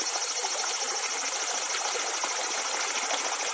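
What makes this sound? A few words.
river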